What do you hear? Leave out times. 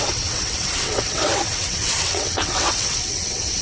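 Knife peeling potatoes by hand: soft scraping of the blade with a few sharp clicks spread through.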